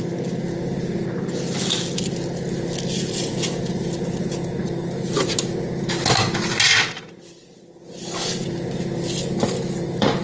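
A container of garlic skins being handled, with light knocks and clatter over a steady low hum. The loudest knocks come close together about six to six and a half seconds in, then the sound cuts out for under a second. Another knock comes near the end.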